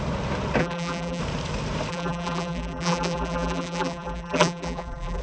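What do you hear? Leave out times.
Komatsu D65P bulldozer's diesel engine running steadily, with a few sharp clanks.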